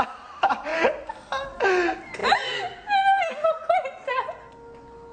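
Several young people laughing hard together, the laughter dying down near the end.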